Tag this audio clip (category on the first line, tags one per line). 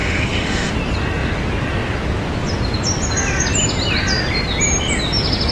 Sound effects > Animals
chirp
France
brid
2025
Saturday
Mono
Albi
NT5
81000